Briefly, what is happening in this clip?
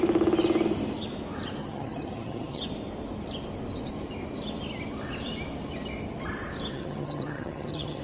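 Pileated woodpecker drumming on a hollow dead tree.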